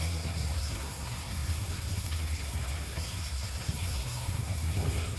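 Water trickling steadily into the pond over a low steady rumble, with a high chirp repeated in quick runs of four or five notes, three times.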